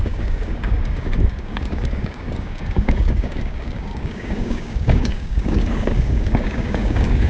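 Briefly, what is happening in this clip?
Steel hardtail mountain bike ridden fast down a rough dirt forest trail, heard from a body-mounted action camera: a constant low rumble of tyres and wind on the microphone, with frequent clicks and rattles from the chain and frame over roots and bumps.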